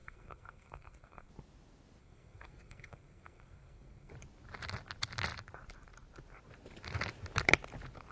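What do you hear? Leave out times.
A cat crunching and chewing dry kibble close to the microphone, in bouts of crisp crunches separated by short pauses.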